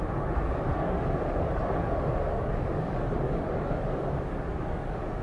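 Low, steady jet noise from a Boeing 747-400F freighter's four engines at takeoff power as it climbs away, slowly fading.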